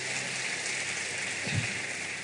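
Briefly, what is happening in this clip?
A large congregation applauding: steady, dense clapping that holds through the whole stretch.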